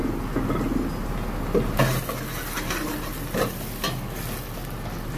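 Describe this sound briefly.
Sliced onions frying in oil in a stainless steel pressure cooker, sizzling steadily. A spoon stirs them, knocking and scraping against the pot several times.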